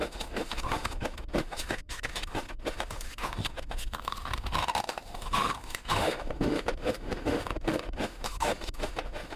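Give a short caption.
Hard, frost-coated freezer ice being bitten and chewed close to a clip-on microphone: dense, irregular crunching and cracking that goes on almost without a break.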